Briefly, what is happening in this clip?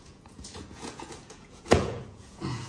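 A cardboard box being opened by hand: packing tape slit and torn, and the cardboard flaps scraped and pulled back. Two sharp knocks stand out.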